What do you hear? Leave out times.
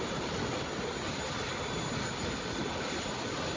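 The twin turboprop engines of an ATR 72 running on the ground.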